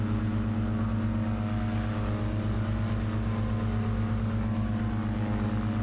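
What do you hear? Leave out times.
Petrol-engine inflator fan for a hot-air balloon running loudly and steadily at constant speed, with a fast, even low throb.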